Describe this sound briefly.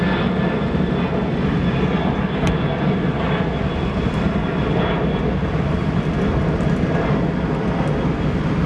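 Loud, steady jet engine noise from a Boeing 747 coming in to land.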